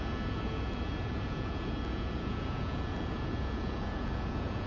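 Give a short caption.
Helicopter in flight heard from inside the cabin: a loud, steady drone of engine and rotors, heaviest in the low end, with a few thin steady whines over it.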